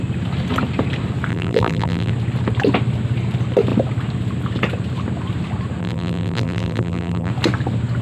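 Occasional sharp knocks on a wooden fishing boat, about four of them, each with a short ring, over a steady low hum.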